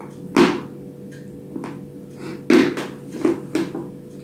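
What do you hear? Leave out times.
Close-up wet mouth sounds of chewing soft cake with cream.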